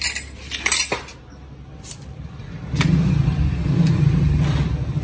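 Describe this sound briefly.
Metal clinks and clanks of a motorcycle rear shock absorber being taken apart by hand, its spring and end fittings knocking together.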